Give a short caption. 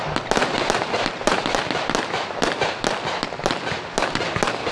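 Fireworks display: a rapid, continuous string of sharp bangs and pops from rising shells and aerial bursts.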